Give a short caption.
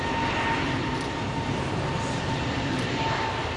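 Airbus A320neo's CFM LEAP-1A turbofans running at high thrust as the airliner rolls down a wet runway on its takeoff run.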